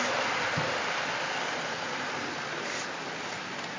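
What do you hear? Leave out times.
Model train rolling along the layout's track: a steady rush of small metal wheels on rails.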